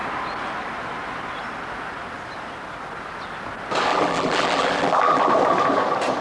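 A steady even noise, then, from a cut about three and a half seconds in, the din of a bowling alley. A bowling ball is released and rolls down the wooden lane, with a sudden loud clatter about four and a half seconds in, like balls or pins crashing.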